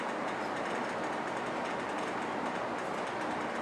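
Steady, even background hiss with no other distinct sound: the room's noise floor.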